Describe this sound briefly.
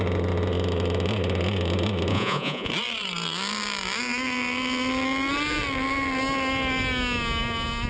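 Small gasoline engine of a gas-powered RC hydroplane idling steadily.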